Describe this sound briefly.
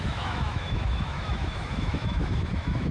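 Wind rumbling on a phone microphone beside a jet airliner on fire after an emergency stop, with a thin high whine that slowly falls in pitch, from its engines.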